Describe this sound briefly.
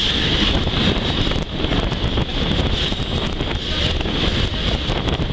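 Steam-hauled heritage train running steadily along the line, heard from an open carriage window right behind the tender: a loud, unbroken rush of running-train noise and wind buffeting the microphone.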